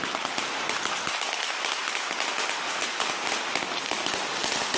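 Firecrackers exploding in a rapid, irregular run of sharp cracks, several a second, over a crackling hiss.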